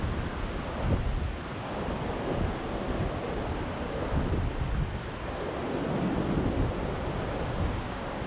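Storm-driven surf breaking continuously onto the beach, several lines of waves washing in at once, with gusty wind buffeting the microphone in a low, uneven rumble.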